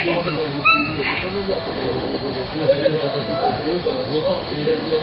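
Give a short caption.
Indistinct, distant voices talking.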